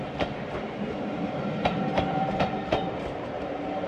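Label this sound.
steam train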